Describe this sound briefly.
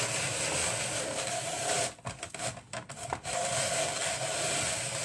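Electric kitchen machine's motor running with a steady whir.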